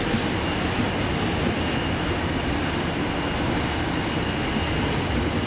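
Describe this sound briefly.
Grain train hopper wagons rolling past at close range: a steady, loud rumble of steel wheels on the rails.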